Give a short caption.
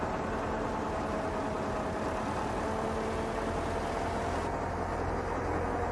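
Heavy engine running steadily, a constant low drone with a few held tones, typical of the backhoe loader working on the site.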